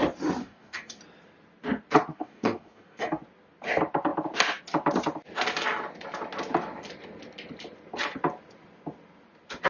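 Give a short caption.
Handling sounds of radio gear on a wooden table: a run of sharp clicks and knocks as a hard plastic carry case is opened and a small ham radio and its cables are lifted out and set down.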